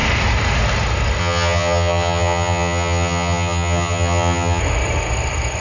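An electric passenger train passing at speed, a rushing noise with a low rumble, loudest at first and fading slowly as it runs off into the distance.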